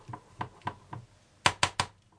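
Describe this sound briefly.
Metal spoon knocking and scraping against a small stainless-steel saucepan as sugar is stirred while it melts for caramel, in scattered sharp clinks, two of them loud.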